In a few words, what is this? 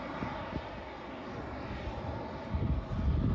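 jet airliner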